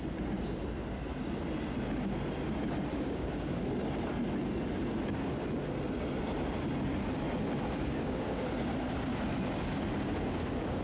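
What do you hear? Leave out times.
Horn of an ex-Conrail Norfolk Southern diesel locomotive sounding a chord in two long blasts.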